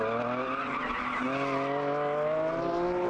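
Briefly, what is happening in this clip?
Ferrari Enzo's V12 engine revving hard through the gears, its pitch climbing and dropping back at each upshift.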